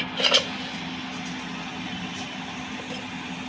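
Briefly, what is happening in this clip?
A steady mechanical hum with one low, unchanging tone runs throughout. A handful of light clicks and taps come over it.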